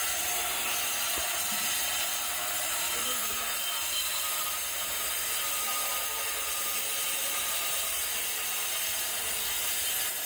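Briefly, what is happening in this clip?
Hand-held angle grinder cutting red ceramic floor tiles: a loud, steady, high grinding hiss as the disc runs through the tile.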